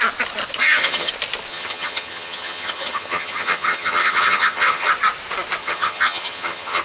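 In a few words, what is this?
duck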